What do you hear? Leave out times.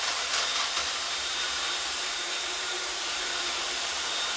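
Small robot vacuum-style robots driving on a hardwood floor: a steady whirring of their motors, with a few sharp clicks and knocks.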